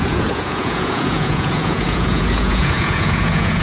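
Heavy rain falling, with a vehicle's engine idling close by as a low steady hum that grows firmer in the second half.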